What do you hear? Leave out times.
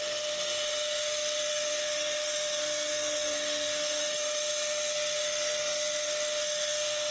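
Sieg C6 metal lathe running steadily, turning a 30-degree taper on an aluminium bar: an even whine over a hiss, with a couple of faint ticks.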